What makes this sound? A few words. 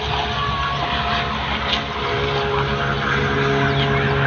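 car engine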